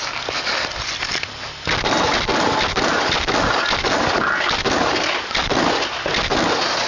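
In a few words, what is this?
shotgun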